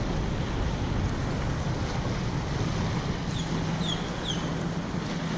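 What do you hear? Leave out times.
Small waves washing on a sandy beach with wind buffeting the microphone: a steady rushing hiss.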